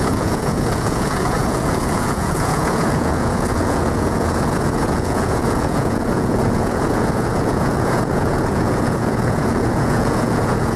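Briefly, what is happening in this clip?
A diesel-hauled train led by Class 40 locomotive D345 running through a tunnel, heard from an open coach window: a loud, steady running noise echoing off the tunnel walls.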